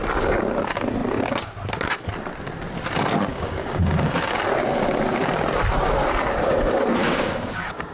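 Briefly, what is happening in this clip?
Skateboard wheels rolling on rough pavement, broken by several sharp clacks of the board and trucks striking concrete.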